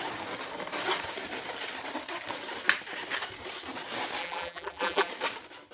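Latex twisting balloons being pressed, pushed and rubbed against each other as a balloon figure's head is fitted onto its body, squeaking and rubbing, with one sharp snap about two and a half seconds in.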